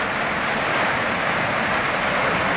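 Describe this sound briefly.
Fast-flowing river water rushing steadily through a concrete weir, churning white around its pillars.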